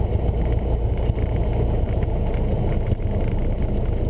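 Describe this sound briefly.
Cessna 172's piston engine and propeller running at takeoff power through the takeoff roll, heard from inside the cabin.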